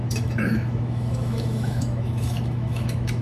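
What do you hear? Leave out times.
A metal spoon and fork clinking and scraping against a ceramic dinner plate while eating.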